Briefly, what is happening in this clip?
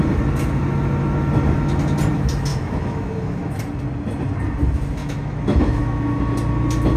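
Tosa Kuroshio Railway 8000-series diesel railcar heard from inside the cabin while running: a steady engine and transmission drone with scattered clicks from the wheels over the track.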